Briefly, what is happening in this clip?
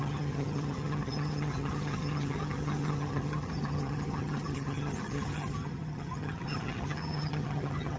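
Heavy diesel earthmoving machinery, a bulldozer working with dump trucks, running continuously under load: a steady low engine note that dips and shifts in pitch a few times, over constant mechanical clatter and rattle.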